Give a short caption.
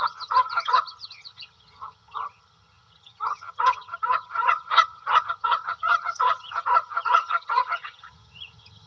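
Geese honking in repeated bouts.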